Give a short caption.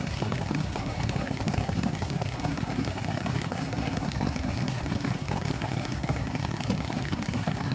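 Dragster engine idling steadily.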